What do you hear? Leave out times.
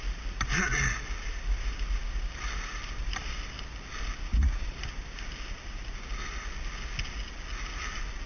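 Mountain bike ridden down a gravel forest singletrack, heard from a camera on the bike or rider: steady tyre-on-gravel rumble and wind buffeting on the microphone, with scattered clicks, knocks and rattles as the bike goes over bumps.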